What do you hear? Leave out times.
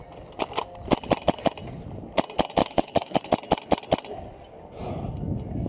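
KWA AKG-74SU airsoft gas-blowback rifle firing in several quick strings of sharp cracks.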